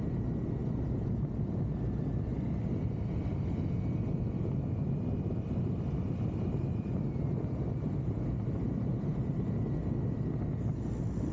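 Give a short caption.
Touring motorcycle cruising at road speed: a steady, heavy rush of wind across the microphone over the engine.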